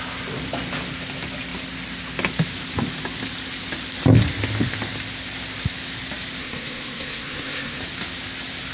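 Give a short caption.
Steady soft hiss of wet snow falling onto leaves and ground, with a faint steady hum beneath it. A few scattered knocks.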